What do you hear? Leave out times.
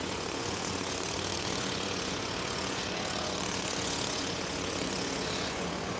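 Kobelco SK350 hydraulic excavator's diesel engine running steadily under load as it digs sand and loads a dump truck.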